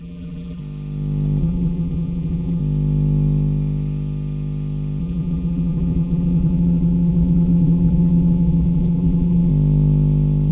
Recorded with Zoom H4. Made with an electric guitar and an amplifier.